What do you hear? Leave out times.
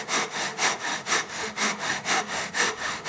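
Handsaw cutting through the protruding end of a wooden axe handle and its black walnut wedge, trimming them flush with the top of the axe head.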